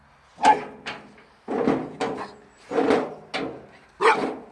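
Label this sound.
dog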